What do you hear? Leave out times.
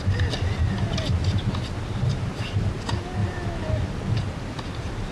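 Outdoor tennis-court ambience.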